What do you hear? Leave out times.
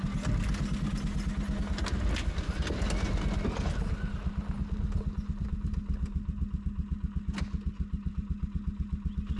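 Four-wheeler (ATV) engine idling with an even low pulse, revved briefly several times, with a few sharp knocks and clatters over it.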